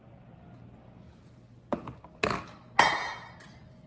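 Kitchenware clinking: after a quiet stretch, three sharp knocks come about half a second apart from halfway in. The last and loudest rings on briefly, like a metal bowl being set down or handled on a stone counter.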